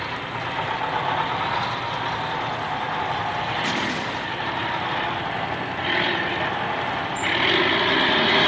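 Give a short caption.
Steady background noise of city traffic and construction machinery, a dense mixed engine-and-hiss ambience.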